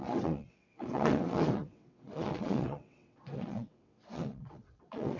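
Heavy 4/0 service cables being pulled through 2-inch PVC conduit and dragged across a wood floor: a scraping, sliding rush repeated in about seven strokes, each under a second.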